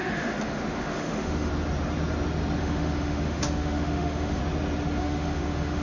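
Steady drone of running machinery. About one and a half seconds in, a deeper hum and a faint high whine join it, and a single sharp click comes about three and a half seconds in.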